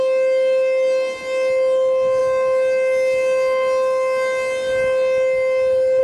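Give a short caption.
American Signal T-128 electromechanical rotating warning siren sounding a steady full-alert tone.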